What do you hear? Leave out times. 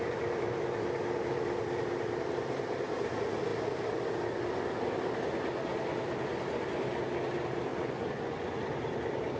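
NS 2200-class diesel locomotive 2278 running steadily as it hauls a train of vintage carriages slowly past, with a held engine hum.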